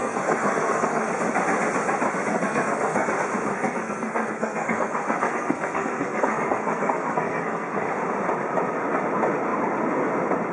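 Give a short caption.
A BR Standard Class 9F 2-10-0 steam locomotive, 92214, working past with a train, its exhaust beating in a fast, steady rhythm.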